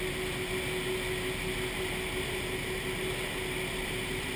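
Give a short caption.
A tour boat's engine hums steadily under a constant roar of the waterfall and wind.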